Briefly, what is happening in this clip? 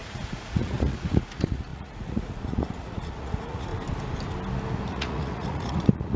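Wind buffeting the microphone.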